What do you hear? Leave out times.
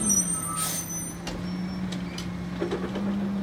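Mack LE garbage truck's diesel engine revving up and holding at high revs, growing louder.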